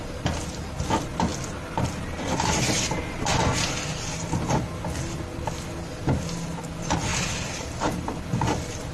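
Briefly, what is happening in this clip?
A spoon knocking and scraping against a pan as boiled potato pieces are stirred into a wet spice paste, in irregular light taps and clicks with a couple of louder knocks.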